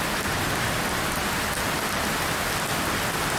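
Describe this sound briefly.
Steady rain falling, a nature-sound track.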